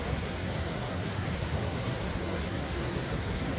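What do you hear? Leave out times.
Steady rain falling through the forest.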